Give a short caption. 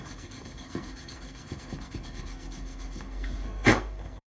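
0000 wire wool being rubbed over a bass guitar's rusty frets to clean them: a faint, uneven scrubbing.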